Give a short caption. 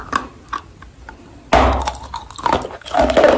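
Close-up crunching and chewing of a bluish-white block of chalk: many sharp, irregular crunches as it is bitten and ground between the teeth, with a few heavier low thuds of biting.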